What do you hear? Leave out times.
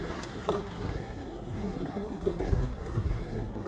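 Giant Fathom mountain bike rolling along, with tyre noise and wind on the microphone and a steady hum.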